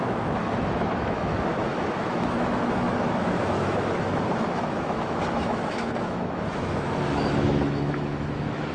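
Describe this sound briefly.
Melbourne W-class tram running along street rails.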